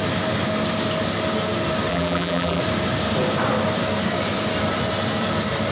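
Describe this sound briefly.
Ginger washing and peeling machine running: a steady mechanical noise with a high whine over a lower hum, as ginger is washed and peeled inside its stainless-steel drum under running water.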